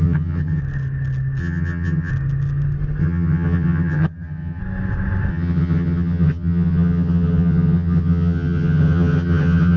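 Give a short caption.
Snowmobile engine running at speed along the trail, its pitch rising and falling with the throttle.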